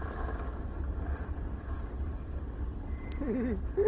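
Leaves of tall grass rustling and brushing against the microphone over a steady low rumble, with one sharp click a little over three seconds in. A short wavering hummed voice sound follows just after it.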